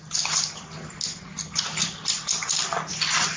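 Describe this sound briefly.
Baby macaque chewing and nibbling close to the microphone: irregular short, crackly bites and mouth clicks.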